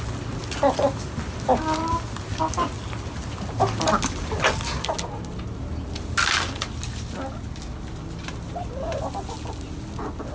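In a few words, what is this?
chicken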